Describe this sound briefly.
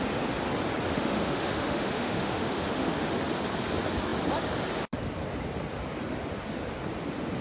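Lahar, a volcanic mudflow of water, mud and rock, rushing down a river channel as a steady, loud rush.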